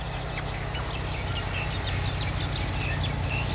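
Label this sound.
diesel locomotive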